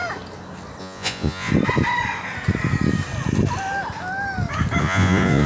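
Several roosters crowing, long drawn-out crows that overlap one another, with hens clucking. Low, rough rumbles and a few knocks sound close up in the foreground.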